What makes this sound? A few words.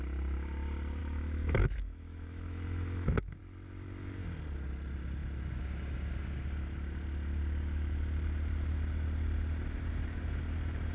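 motorcycle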